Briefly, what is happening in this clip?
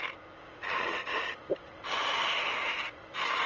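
Wood lathe turning a walnut-and-epoxy vase blank, with a gouge cutting into the spinning wood.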